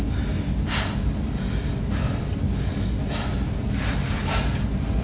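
A man breathing hard from exertion: several heavy breaths, roughly one a second, over a steady low hum.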